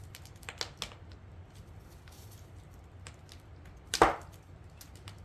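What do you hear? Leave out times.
Wood fire crackling.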